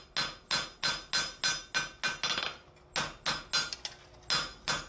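Hand hammer striking hot steel flat stock on an anvil, about three blows a second, each with a short metallic ring, broken by two brief pauses. The flat face of the hammer is smoothing and flattening the hot steel.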